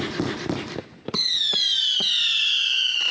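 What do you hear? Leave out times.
A 24-shot, 500-gram consumer firework cake firing: a quick run of bangs.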